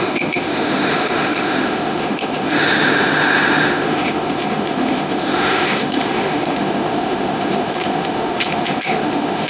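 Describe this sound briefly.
Scattered small clicks and taps from handling a knife handle and a precision screwdriver while screws are driven back in.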